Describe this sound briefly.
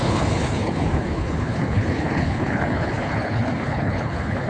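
Wind buffeting the phone's microphone outdoors: a steady, low, rumbling noise that rises and falls slightly.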